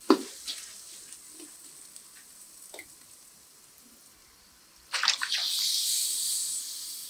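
Onion-and-spice mixture sizzling in a steel wok while a wooden spoon scrapes and stirs it, with a few clicks of the spoon on the metal. About five seconds in, raw chicken livers are tipped in and the wok sizzles much louder, fading over the next two seconds.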